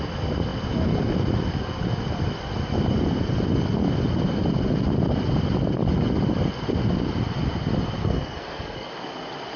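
Wind buffeting the microphone in uneven gusts over the steady rush of a river; the buffeting dies down near the end.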